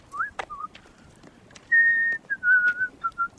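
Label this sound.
whistling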